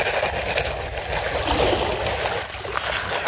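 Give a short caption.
Shallow seawater lapping and trickling, a steady wash of moving water.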